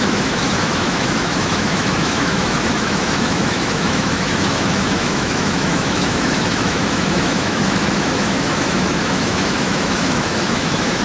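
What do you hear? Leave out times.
Steady rain falling, an even hiss of many drops that goes on without a break.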